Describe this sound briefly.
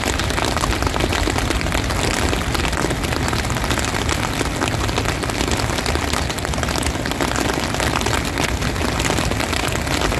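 Steady rain falling, with a continuous patter of drop hits.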